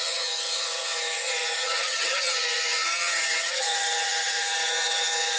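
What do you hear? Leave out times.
Electric jigsaw running and cutting a curve through wooden planks: a steady motor whine over the rasp of the reciprocating blade.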